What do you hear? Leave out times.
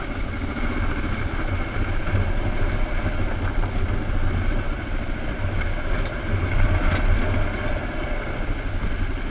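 Dual-sport motorcycle riding slowly over a rocky dirt track: a steady low engine rumble, muffled, with scattered knocks and rattles from the rough ground.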